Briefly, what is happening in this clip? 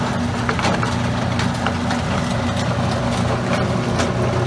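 Ore-processing machinery running: a steady mechanical hum under a constant noisy wash of water and grit, with scattered small clicks, as the shaker table works wet ground ore.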